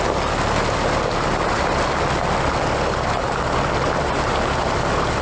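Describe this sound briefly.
Rear spray bar of a 2006 International 4400 water truck spraying water onto gravel: a steady rushing hiss like heavy rain. Under it, the truck's DT466 diesel engine runs at a low, steady idle.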